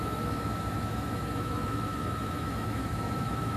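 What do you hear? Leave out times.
Mikron UCP 800 Duro five-axis machining center running, a steady hum with a constant high whine, while its trunnion table tilts on the swivel axis.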